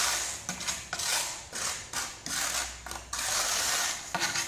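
Steel trowel scraping thinset mortar across the back of a ceramic tile in a run of short rasping strokes, about one or two a second. This is back-buttering: a thin coat under the tile, so that its curved centre beds fully in the mortar.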